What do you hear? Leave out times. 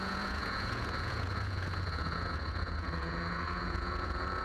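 Car engine heard from onboard while lapping a racetrack, its pitch climbing under acceleration and falling back at gear changes and lifts for corners, several times over. Heavy wind rumble on the microphone underneath.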